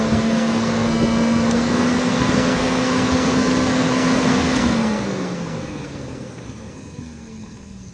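Volvo 940's electric cooling fan, switched on by the diagnostic unit's component test, running with a steady hum for about five seconds. It then cuts out and winds down, its hum falling in pitch and fading.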